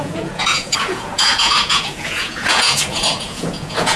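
Dishes and metal utensils clinking and clattering in a busy kitchen: several separate sharp knocks, each with a brief high ring.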